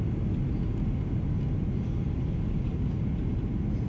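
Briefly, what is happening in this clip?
Cabin noise of a Boeing 767-300 airliner landing: a steady, loud rumble of engines and airflow.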